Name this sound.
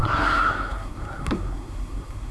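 sigh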